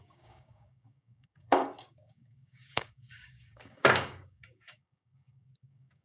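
Sharp snaps from the still-charged capacitor on a sewing-machine servo drive board being shorted to discharge it: two loud cracks about two and a half seconds apart, with a short sharp click between them, over a low hum.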